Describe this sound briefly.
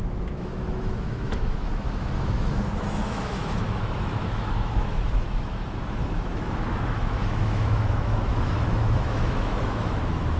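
City street traffic on a wet road.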